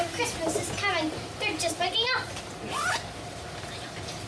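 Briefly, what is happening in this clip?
Children's voices talking quietly in short, scattered bits, with the words not made out.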